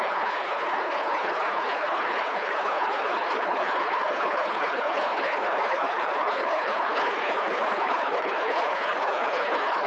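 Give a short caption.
Fast-flowing water rushing steadily and evenly, with no breaks or changes.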